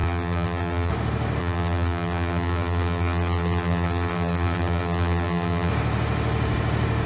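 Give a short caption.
Scrap-car baler's hydraulic power unit running steadily with a low, multi-toned hum while the press lid closes down on a car body.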